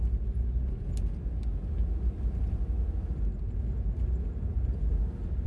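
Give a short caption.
Car on the move.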